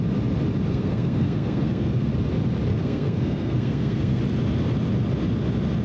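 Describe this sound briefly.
Steady cabin noise inside an Embraer E170 jetliner in flight: a low rumble of its GE CF34 turbofans and rushing air, with a faint thin steady whine.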